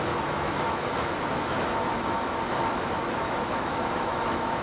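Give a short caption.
Vintage railway vehicle running on track: a steady, loud rolling noise with a thin steady whine over it.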